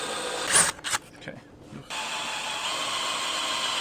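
DeWalt cordless drill running, boring through the metal channel of an awning. It runs steadily, stops about a second in, and starts again about two seconds in.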